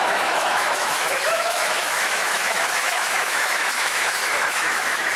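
Audience applauding a punchline, steady and dense, fading out right at the end.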